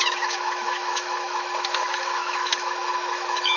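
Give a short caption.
UP Plus 2 3D printer running a print: its stepper motors make a steady whine, with scattered ticks and chirps as the print head moves.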